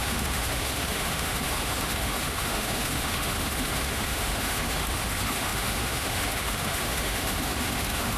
Musée Albert-Kahn, Rue du Port, Boulogne-Billancourt, France - Albert Kahn's Garden 3
recorded w/ Zoom H4n